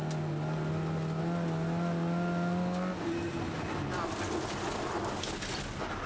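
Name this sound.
car engine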